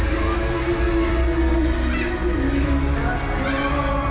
walking on the Road, Traffic Sound, Various shops voices, Walking towards the park direction